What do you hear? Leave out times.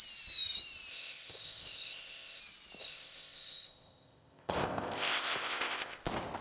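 Fireworks.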